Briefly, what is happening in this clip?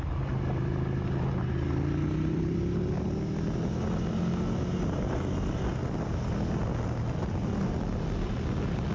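Motorcycle engine running under way with wind rushing over the microphone.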